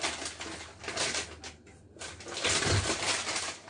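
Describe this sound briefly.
Crunching and chewing of Leibniz biscuits close to the microphone, in irregular crackly bursts.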